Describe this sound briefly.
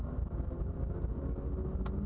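Race car engine running inside its stripped cabin with a steady low rumble, its note rising and falling.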